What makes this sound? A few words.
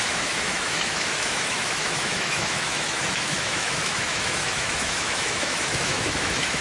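rain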